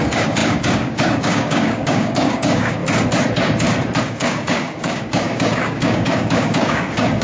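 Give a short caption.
Servo-driven CNC turret punch press punching holes in a steel sheet.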